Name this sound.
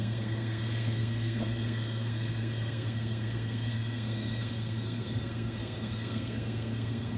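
jet engine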